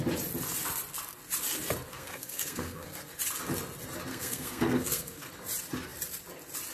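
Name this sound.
grill grate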